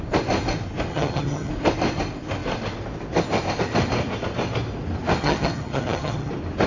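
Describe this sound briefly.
Norfolk Southern intermodal train's container well cars rolling past: a steady rumble of wheels on rail.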